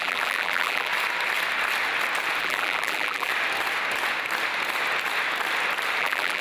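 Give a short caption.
Large audience applauding steadily, a dense, unbroken sound of many hands clapping.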